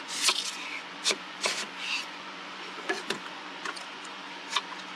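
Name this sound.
knife chopping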